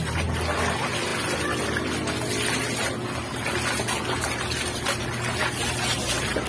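Laundry being hand-washed in a plastic basin of soapy water: irregular splashing and water trickling back into the basin as the wet cloth is lifted and squeezed.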